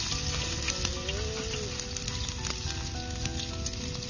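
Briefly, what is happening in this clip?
Grated potato patties sizzling as they fry in a wide pan of hot oil.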